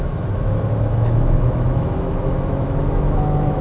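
MG Astor's engine heard from inside the cabin, pulling under acceleration, its note slowly climbing, over a steady road hum.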